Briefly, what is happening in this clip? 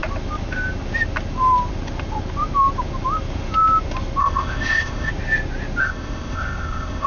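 A person whistling a wandering tune, short clear notes and slides, with a few faint clicks among them from a screwdriver driving screws into a laptop's plastic bottom panel.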